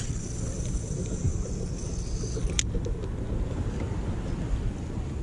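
Wind rumbling on an action camera's microphone, with a knock right at the start. A thin high hiss runs for about two and a half seconds and ends in a sharp click: braided line running off a spinning reel, then the bail snapping shut.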